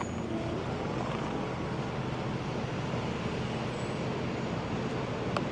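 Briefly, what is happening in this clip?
Steady city street traffic noise.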